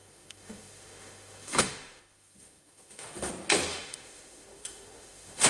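Built-in kitchen appliance doors being handled: a knock as the dishwasher door is pushed shut about one and a half seconds in, then a longer clatter as the fridge door is pulled open, and another knock near the end.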